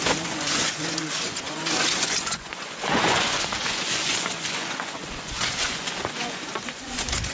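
Dry saw palmetto fronds and leaf litter rustling and crackling as people push through the scrub on foot, with a louder brush of fronds about two and a half seconds in.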